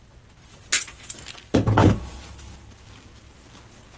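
Wire cutters snipping through the stems of artificial pine picks: one sharp snap about a second in, then two more clicks with a dull knock around two seconds.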